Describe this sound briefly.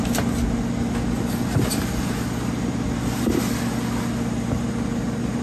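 A steady low electrical hum.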